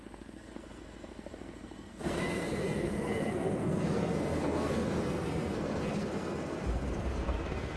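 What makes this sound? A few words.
helicopter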